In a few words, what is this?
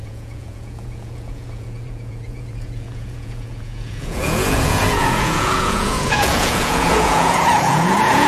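car engine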